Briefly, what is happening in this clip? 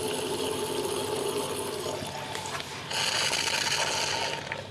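96% alcohol pouring in a thin, steady stream from a plastic bottle into a glass jar partly filled with liquid, trickling and splashing.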